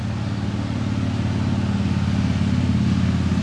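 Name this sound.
miniature train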